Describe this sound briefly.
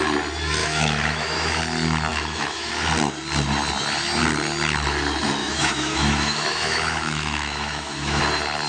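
Align T-Rex 600E electric RC helicopter flying aerobatics: its motor and drive-gear whine wavers up and down over the steady beat of the main rotor as the pilot works the throttle and blade pitch.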